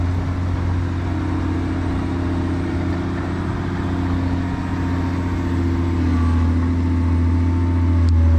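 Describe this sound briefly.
John Deere 670GP motor grader's diesel engine running steadily as it works a dirt road.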